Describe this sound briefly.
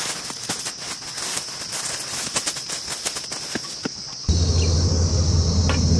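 Crickets chirring steadily, with the crackling rustle of weeds being pulled up and handled.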